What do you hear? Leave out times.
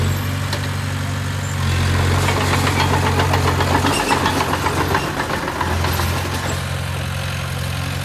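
Bulldozer's diesel engine running continuously, its note rising and falling.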